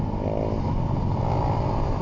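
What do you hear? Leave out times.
Trail motorcycle engines running on a group ride, heard from onboard the rider's own bike, the engine pitch rising and falling with the throttle several times.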